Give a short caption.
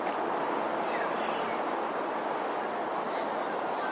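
Crickets and other insects trilling in a continuous high-pitched drone over a steady background hum, with a few faint bird chirps.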